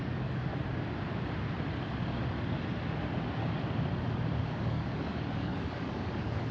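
Steady distant rumble of an Airbus A320neo's CFM LEAP-1A turbofan engines as the airliner passes high overhead.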